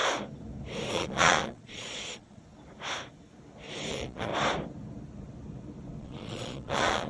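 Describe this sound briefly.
A sleeping dog breathing out in short, faint, irregular puffs through its nose.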